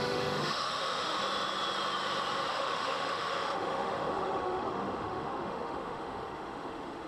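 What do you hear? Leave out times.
Engine intake noise picked up from inside the airbox.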